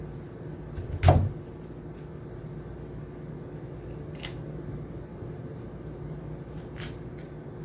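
Knife cutting florets from a head of raw cauliflower: one loud knock about a second in, then two fainter clicks, over a steady low hum.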